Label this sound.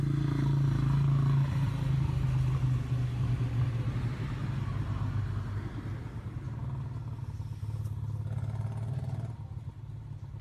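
road traffic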